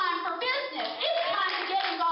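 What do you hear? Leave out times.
Congregation clapping in a church sanctuary, with voices talking and calling out over the claps.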